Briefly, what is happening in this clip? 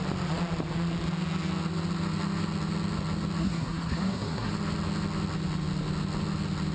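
Quadcopter's electric motors and propellers whirring loudly, heard from the camera mounted on the drone itself.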